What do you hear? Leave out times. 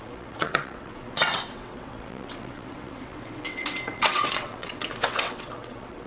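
Kitchen utensils and dishes knocking and clinking over a steady low hum of kitchen equipment.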